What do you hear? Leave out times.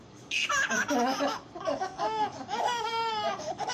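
A baby laughing in high-pitched bursts.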